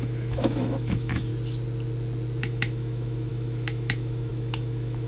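Sharp push-button clicks on the Midland M-Mini CB radio's controls, half a dozen or so, spaced irregularly half a second to a second apart, after a second or so of handling rustle. A steady low hum runs underneath.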